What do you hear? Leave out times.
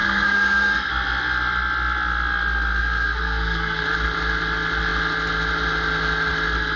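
Yamaha R1 sport bike's inline-four engine, heard from on board, running hard at steady high revs at track speed.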